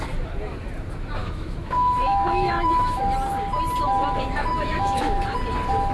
Huangpu District, Shanghai - Line 10 (Shanghai Metro)
from South Shaanxi Road Station to Laoximen Station, Binaural recording, Zoom H6+ Soundman OKM II